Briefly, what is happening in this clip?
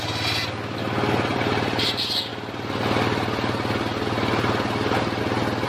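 Mobile circular sawmill driven by its engine, running steadily with a high whine from the spinning blade.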